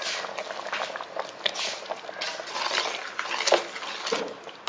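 Metal spoon stirring a simmering pot of jaggery vermicelli payasam, with irregular clinks and scrapes against the pot.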